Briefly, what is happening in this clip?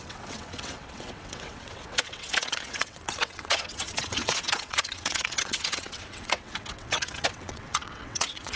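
Icicles snapping and cracking as they are broken off by hand and smashed on rocks.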